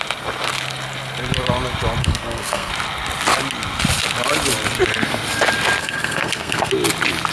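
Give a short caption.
Men talking in low voices, not close to the microphone, with scattered sharp clicks and knocks throughout.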